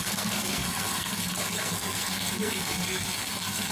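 Water from a small rock waterfall splashing steadily into a koi pond.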